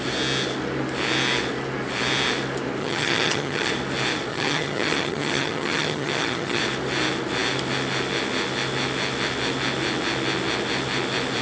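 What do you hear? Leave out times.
Two silver bullet vibrators on one remote control, buzzing in pulsing modes.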